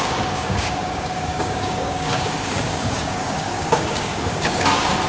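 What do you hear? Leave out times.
Automatic Nespresso capsule filling and box packing line running.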